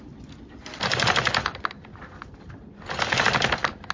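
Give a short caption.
Anchor chain being hauled in by hand.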